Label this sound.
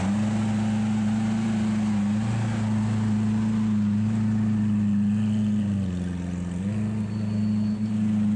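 sports car engine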